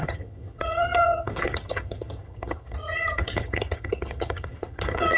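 A child meowing in pretend play: four short meows with gliding pitch, the second and last longer, mixed with light clicks and taps of plastic toy figures handled on the floor.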